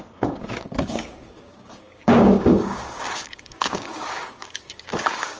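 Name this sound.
handling noise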